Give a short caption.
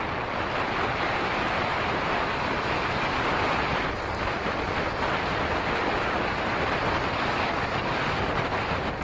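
Loud, steady wind noise buffeting the microphone of a camera riding along on a moving bicycle.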